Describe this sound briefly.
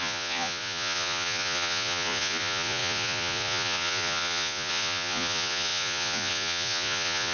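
Bean sprouts and squid sizzling in a hot wok over a gas flame, stirred with a wooden spatula scraping and tapping the pan.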